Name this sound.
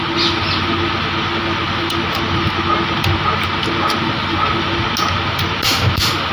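torque wrench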